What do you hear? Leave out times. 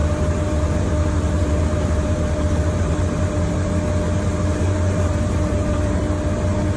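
Bus heard from inside the passenger cabin while driving.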